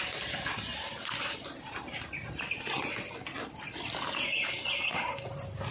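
Footsteps crunching through dry leaf litter and undergrowth, with irregular crackles of twigs and rustling as leaves brush past.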